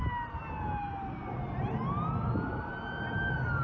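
Police car siren on a slow wail: the pitch slides down, climbs back up about halfway through, and starts to fall again near the end, over a low rumble of street traffic.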